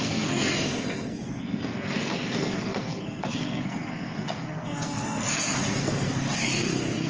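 Steady hum of a vehicle engine and street traffic, with a few sharp knife taps as fried tofu is cut on a wooden board and hot oil bubbling in a wok.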